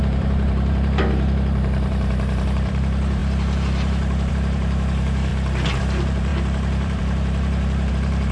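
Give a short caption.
Excavator engine running steadily under load while its steel bucket digs into rocky clay and gravel.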